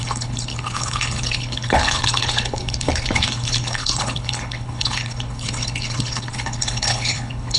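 Thin broth-based sauce pouring from a glass measuring cup and splashing over pieces of roast in a slow cooker crock. There are a few light knocks along the way and a louder one near the end.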